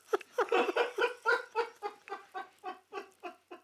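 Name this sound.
laughter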